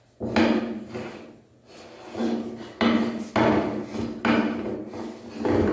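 Metal-on-metal grating and clunking as the threaded ring nut on an electric meat grinder's aluminium head is twisted by hand. There are about six sharp bursts, each fading quickly.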